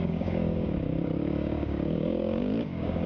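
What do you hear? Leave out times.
Off-road dirt bike engine heard from on board, its revs rising and falling over and over as the rider works the throttle along a rough trail.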